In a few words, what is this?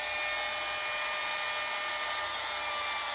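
router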